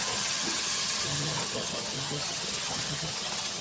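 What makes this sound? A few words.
sizzling food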